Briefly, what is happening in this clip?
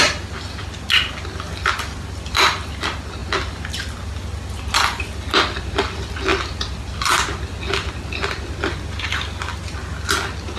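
A person chewing mouthfuls of sticky rice and crisp raw vegetables close to the microphone.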